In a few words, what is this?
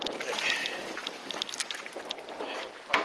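boat water noise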